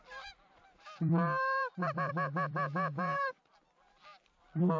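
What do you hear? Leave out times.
A flock of Canada geese honking continuously in the air, with loud, close runs of honks from a hand-blown goose call.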